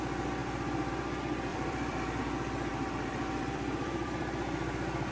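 Massey Ferguson 385 tractor's four-cylinder diesel engine running steadily as the tractor drives along, heard from the driver's seat.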